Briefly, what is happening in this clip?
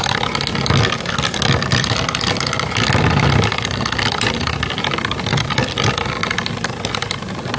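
Two Beyblade spinning tops, Earth Eagle and L-Drago, whirring as they spin in a plastic stadium, with many sharp clicks as they knock into each other. The sound grows gradually fainter.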